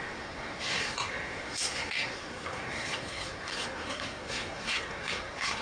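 Raw prawns being mixed with a spoon in a glass bowl with garlic paste and chili flakes: soft wet squishing with sharp clicks of the spoon against the glass. The two loudest clicks come a little over one and a half seconds in, followed by a run of lighter clicks.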